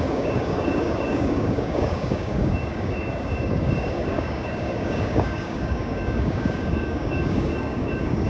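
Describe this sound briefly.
Steady low rumble of a double-stack freight train moving away down the line just after its last car has passed.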